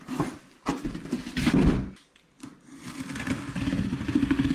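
Folding knife blade slicing through packing tape on a cardboard box, a continuous rasping tear in the second half. It is preceded by light handling knocks and one louder knock on the box just under two seconds in.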